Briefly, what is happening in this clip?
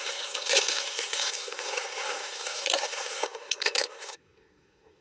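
Hand dishwashing at a kitchen sink: rubber-gloved hands scrubbing dishes, with plastic containers, glassware and metal tongs clattering and clinking.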